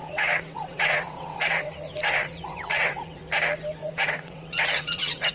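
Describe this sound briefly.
Egyptian geese calling.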